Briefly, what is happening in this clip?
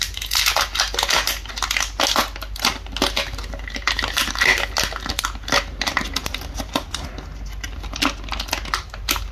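Foil Pokémon booster pack wrapper crinkling in short bursts as it is handled.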